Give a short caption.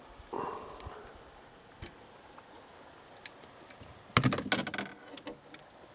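Scattered light clicks and knocks.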